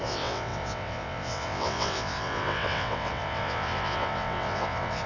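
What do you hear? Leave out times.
Diesel-hauled freight train crossing a viaduct: a steady low rumble with a faint hum.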